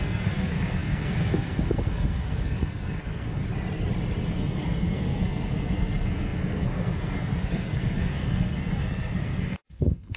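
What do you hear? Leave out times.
Road and engine noise inside a BMW's cabin while driving.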